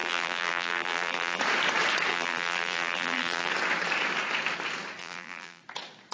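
Audience applauding, a dense patter of many hands clapping that dies away about four and a half to five and a half seconds in. A couple of last single claps follow just after.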